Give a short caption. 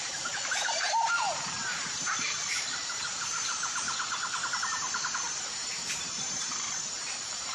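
Outdoor nature ambience: a steady, high, rhythmic insect chirping under scattered short bird calls.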